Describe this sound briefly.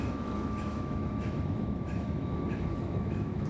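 Alstom Citadis tram running along its track, heard from inside the driver's cab: a steady rumble of wheels on rails with a thin high whine, and a few faint clicks.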